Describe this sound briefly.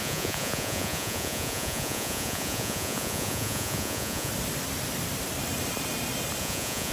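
Steady rushing noise of traffic driving through deep floodwater in heavy rain, tyres throwing up spray, with a low rumble of engines underneath.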